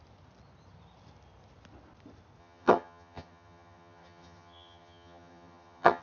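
A wooden ball strikes a large carved wooden pot with a sharp, hollow knock about two and a half seconds in, followed half a second later by a lighter second knock.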